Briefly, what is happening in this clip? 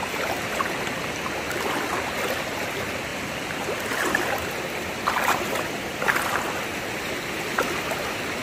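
Steady rush of a shallow river with a few soft splashes.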